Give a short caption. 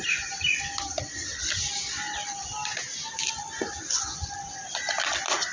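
Scattered plastic clicks and taps from handling a toy RC helicopter and its infrared remote control.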